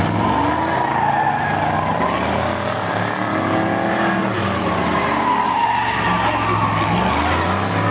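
A car doing a burnout: the engine is held high in the revs, wavering up and down, while the spinning rear tyres squeal.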